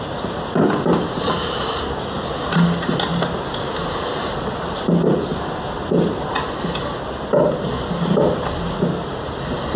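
Irregular knocks and clinks of parts and tools being handled while car cooling-system components are refitted, a dozen or so sharp knocks with the loudest about seven and a half seconds in.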